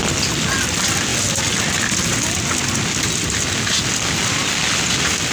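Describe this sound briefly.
Heavy rain falling steadily, a dense hiss.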